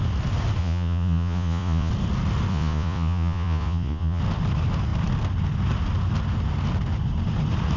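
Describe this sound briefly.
Honda VFR800's V4 engine running at a steady highway cruise, mixed with heavy wind rush buffeting the microphone.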